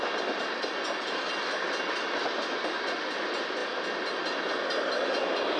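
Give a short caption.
Empty covered hopper cars of a freight train rolling past.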